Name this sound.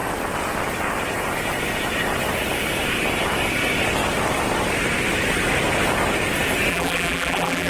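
traffic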